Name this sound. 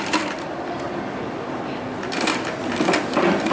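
sewing machine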